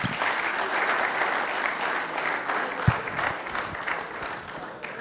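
Audience applauding, dense clapping that gradually dies away near the end.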